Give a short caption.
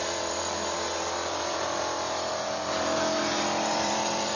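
Toyota Innova engine running steadily with a constant whine while carbon cleaner is fed into its intake.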